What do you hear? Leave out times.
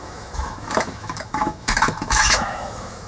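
Plastic parts of a disassembled LED bulb and hand tools being handled and set down on a work mat: irregular clicks, taps and knocks.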